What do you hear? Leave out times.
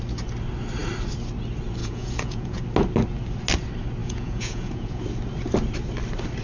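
Trading cards being handled over a steady low hum.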